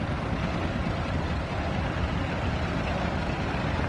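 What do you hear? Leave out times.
Vintage tractor engines running as a line of old tractors drives slowly past, one engine after another coming to the fore.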